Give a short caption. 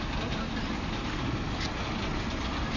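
Steady rumble of street traffic, with a truck among the vehicles.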